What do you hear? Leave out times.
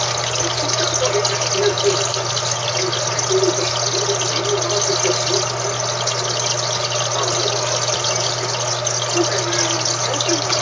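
Aquarium filter or aeration running: water trickling and bubbling steadily over a constant low hum.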